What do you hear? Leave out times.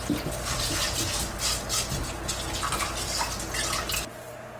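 Water dripping and splashing in a stainless steel kitchen sink, with small irregular drips and clinks.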